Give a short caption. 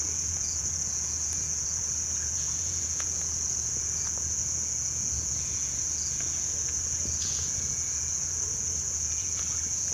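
Crickets chirring in one steady, unbroken high-pitched drone, over a faint low hum. Faint, scattered knocks come from a wooden spoon stirring soup in a clay pot.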